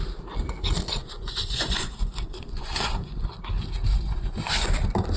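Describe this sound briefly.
A cat eagerly chewing and tearing at cooked chicken held in a hand.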